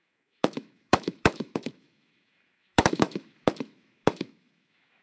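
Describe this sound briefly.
Rifle shots on a firing line, several shooters firing single shots at an irregular pace, some landing in quick pairs and clusters. Each is a sharp crack with a short echo.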